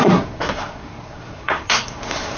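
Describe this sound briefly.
Paper wrapping rustling and crinkling in irregular spurts as it is unfolded and pulled off a boxed item, with a few light taps and low thumps of the box and case being handled.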